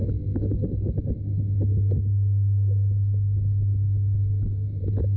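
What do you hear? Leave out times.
Loud, steady low electrical hum of the tank's pump, picked up by a camera held under water.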